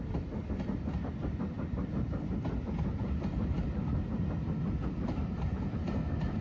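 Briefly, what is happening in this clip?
Railway carriages rolling past, loud.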